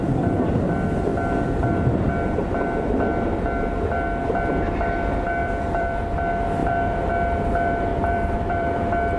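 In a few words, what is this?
level crossing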